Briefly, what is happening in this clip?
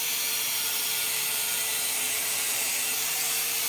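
Angle grinder with a cut-off wheel cutting through a steel tube: a steady motor whine over a harsh grinding hiss, the pitch sagging and recovering as the wheel bites.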